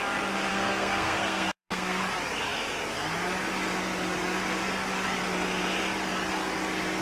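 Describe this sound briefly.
Two-stroke chainsaws running at high revs.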